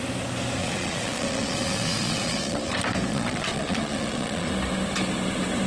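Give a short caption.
Kobelco hydraulic excavator's diesel engine running steadily as the machine digs mud.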